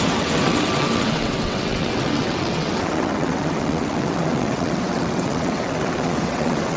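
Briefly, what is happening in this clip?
VH-60N Marine One helicopter running on the ground, its rotor and twin turboshaft engines making a loud, steady noise with a thin high whine on top.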